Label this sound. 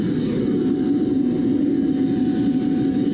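leaf blower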